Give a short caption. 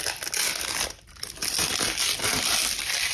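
Clear plastic wrapping on a sealed pack of trading cards crinkling and tearing in a string of rustling bursts as it is slit open with a knife and the cards are pulled out.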